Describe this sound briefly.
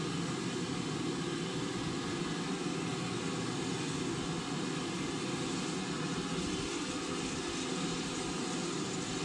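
BR Standard Class 5 steam locomotive on the move: a steady rushing and rumbling of wind and running noise.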